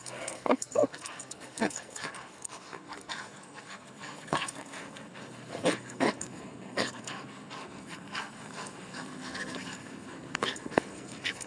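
A small dog tugging and shaking a plush toy, with scuffling and rustling throughout. Two short pitched sounds come about half a second in.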